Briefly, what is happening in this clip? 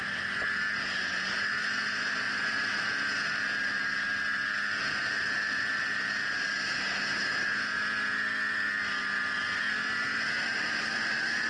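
Snowmobile engine running at speed with a steady high whine.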